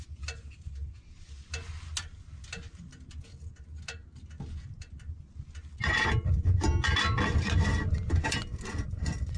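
Wood burning in a small perforated portable stove, crackling with irregular sharp pops. About five and a half seconds in, the crackling turns much louder and denser for a few seconds, then thins out again.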